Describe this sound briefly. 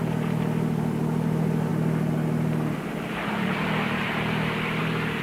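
Engine of a 1962 Chevrolet Corvair Monza Spyder.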